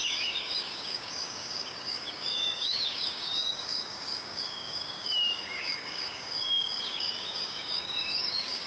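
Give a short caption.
A steady, high, finely pulsing insect trill like a cricket's, with short bird chirps scattered over it.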